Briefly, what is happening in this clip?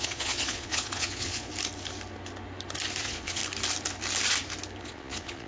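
Small plastic bags of diamond-painting drills crinkling and rustling in spells as they are sorted through by hand.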